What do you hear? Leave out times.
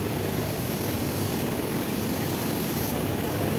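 Sugar factory processing machinery running: a loud, steady mechanical roar with a low hum underneath.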